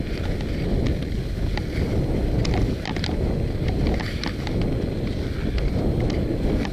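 Low wind rumble on the microphone of a camera moving along a snowy traverse, with about a dozen sharp clicks and ticks scattered unevenly through it.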